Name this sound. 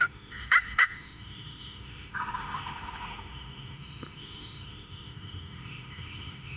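turkey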